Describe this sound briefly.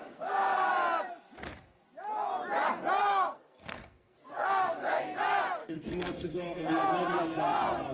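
A large group of men chanting together in a Muharram mourning ritual.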